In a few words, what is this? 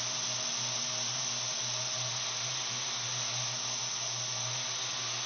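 vacuum cleaner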